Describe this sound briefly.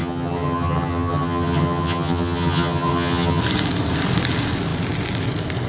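Gas burner flame running under a rectangular tamagoyaki pan, with egg sizzling and crackling in the pan as the roll is turned.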